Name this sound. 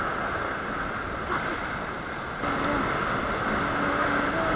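river rapids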